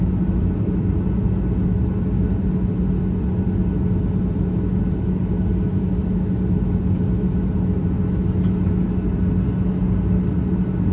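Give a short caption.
Cabin noise inside a Boeing 737 MAX 8: a steady rumble with a low hum.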